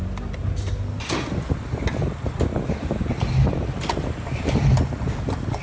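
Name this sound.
gas pump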